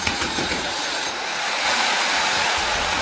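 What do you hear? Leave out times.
Electric angle grinder cutting a groove into a plastered masonry wall.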